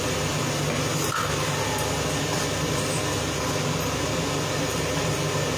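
Steady low hum with a light clink of a utensil against a pan about a second in, and a fainter clink near the end.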